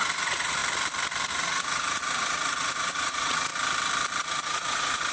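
Homemade LEGO two-stroke combustion engine running on spark ignition: a rapid, slightly uneven run of sharp firing pops over a steady high whine. The whine drops a little in pitch about one and a half seconds in.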